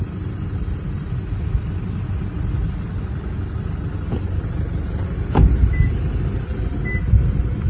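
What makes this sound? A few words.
car door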